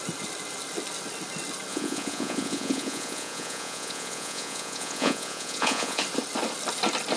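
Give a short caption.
Melted butter with minced garlic sizzling steadily in a stainless steel pan.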